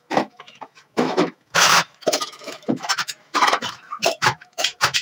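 Irregular short scrapes and rustles, about a dozen in quick succession, the loudest a little over one and a half seconds in, from hands working a thin metal tool against a small turned-wood candle stand.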